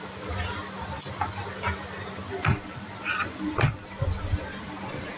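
Cross-stitch fabric being handled and folded: soft cloth rustling and small ticks, with two light knocks about a second apart midway.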